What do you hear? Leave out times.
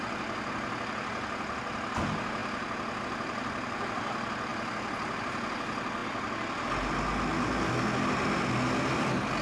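Fire engine's engine running steadily as it pulls out of the station bay.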